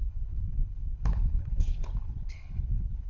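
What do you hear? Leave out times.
Heavy low rumble on the microphone, with a few short sharp knocks of a tennis ball being bounced on a hard court.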